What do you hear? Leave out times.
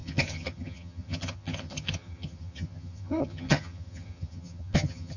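Scattered clicks and knocks from a camera mount being adjusted and raised by hand.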